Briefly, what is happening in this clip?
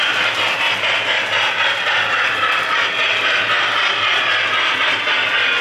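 Lionel 0-8-0 toy steam locomotive running with its Railsounds II board playing quick, even steam chuffing, over the rumble of the train on the track and a steady low hum.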